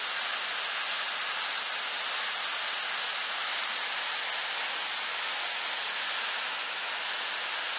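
Dam releasing water through its spillway and outlet valve jets: a steady, loud rushing hiss of falling and spraying water, mostly high with little deep rumble.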